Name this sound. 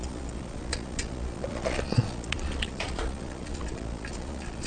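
plastic case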